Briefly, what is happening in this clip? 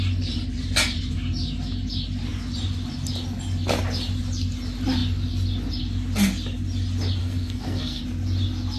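Many small birds chirping rapidly together over a low rumble.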